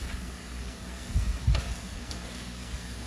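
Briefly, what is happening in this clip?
Diced pork offal sizzling as it is sautéed in a wide steel pan, stirred and scraped with a spoon, with irregular clinks and scrapes against the pan.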